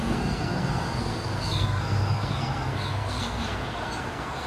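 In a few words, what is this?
subway train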